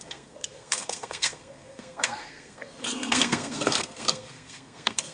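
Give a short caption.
Snail shells clicking and clattering against one another and against an enamel basin and metal tray as they are scooped and stirred by hand, in irregular bursts.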